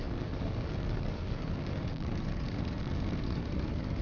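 Starship SN10's three Raptor rocket engines roaring during ascent: a loud, steady, even rumble with no breaks.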